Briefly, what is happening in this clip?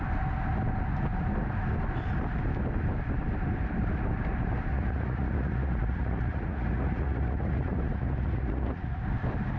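Steady wind rush over the microphone of a camera riding on a racing bicycle at speed, with a thin constant whine running underneath.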